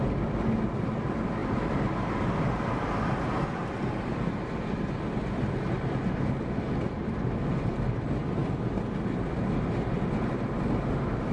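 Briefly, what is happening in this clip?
Steady road noise of a car cruising at highway speed, tyres on pavement and engine running, heard from inside the cabin.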